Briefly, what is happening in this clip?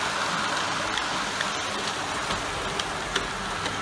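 HO-scale model goods train rolling along the track: a steady hiss of small wheels on the rails with occasional light clicks, easing off slightly as the train moves away.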